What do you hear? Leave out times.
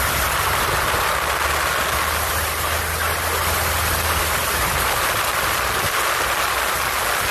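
A fishing boat running at speed: wind buffeting the microphone and water rushing past in the wake, over the low steady drone of the boat's engine.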